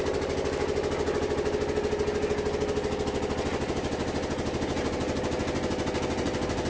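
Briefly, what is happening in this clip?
Diesel engine running steadily with rapid, even firing pulses, driving a belt-driven sugarcane roller crusher.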